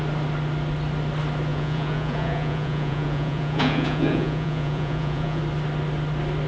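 Steady low hum under quiet room tone, with one short soft noise about three and a half seconds in.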